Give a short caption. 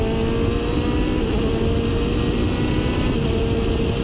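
Norma M20F sports-prototype engine heard from the open cockpit at speed, over a steady rushing noise.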